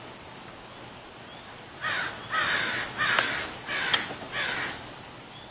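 A terrier's excited play vocalizing: five short calls starting about one and a half seconds in, each about half a second long and falling in pitch, with two sharp clicks among them.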